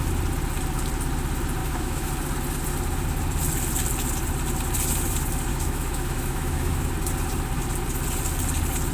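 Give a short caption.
A boat's engine running steadily at idle, with a constant hiss of rain over it.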